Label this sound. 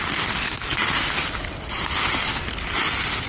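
footsteps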